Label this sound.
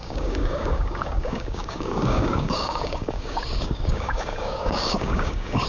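kayak paddle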